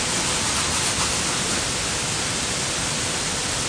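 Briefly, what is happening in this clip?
Steady even hiss of recording noise, with a faint steady tone underneath.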